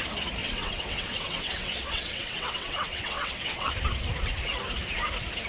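Many birds calling at once, a dense steady chatter with short repeated calls, over a low rumble.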